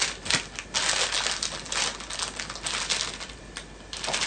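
Crinkling and rustling of a small clear plastic packet handled and opened by hand, in irregular crackles, with a brief lull near the end.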